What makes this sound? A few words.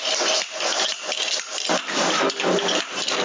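hammer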